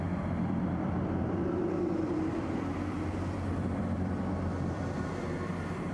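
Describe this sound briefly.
Class 158 diesel multiple unit's underfloor diesel engines running with a steady low throb as the train moves along the platform and away, growing slightly fainter.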